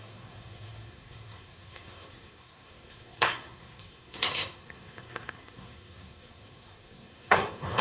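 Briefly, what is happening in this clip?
Vegetable chops shallow-frying in oil in a frying pan with a low sizzle.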